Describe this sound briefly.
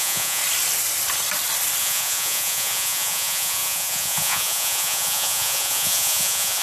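Sliced smoked picnic ham sizzling steadily as it fries in a hot pan, with a few light clicks of a metal fork against the pan as the slices are moved and turned.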